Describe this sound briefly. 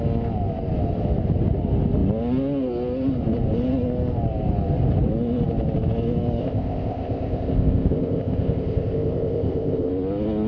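1989 Honda CR250R's 250 cc two-stroke single-cylinder engine running hard on a motocross track, its pitch rising and falling again and again as the rider opens and closes the throttle and shifts gears. It is loud and muffled, heard through the rider's helmet-mounted camera.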